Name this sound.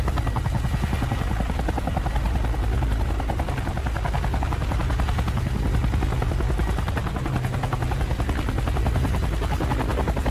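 drone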